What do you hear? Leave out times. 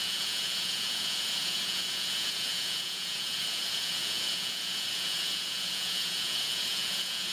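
CNC twin-spindle vertical lathe (Okuma & Howa 2SP-25HG) running with its spindle at high speed, about 3000 RPM: a steady high whine over a low hum, unchanging throughout.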